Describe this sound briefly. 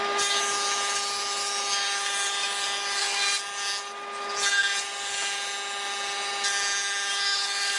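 Thickness planer of a combination woodworking machine running with a steady motor whine, its cutterhead planing boards as they feed through, with a hiss of cutting that comes and goes.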